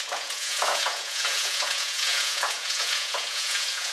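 Halved shallots sizzling as they fry in hot sesame oil in a steel pan, while they are stirred about. The sizzle grows louder about a second in, with short sharp scrapes and knocks against the pan through it.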